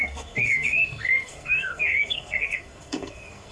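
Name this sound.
bird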